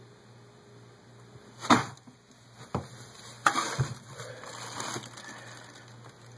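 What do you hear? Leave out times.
Low steady hum.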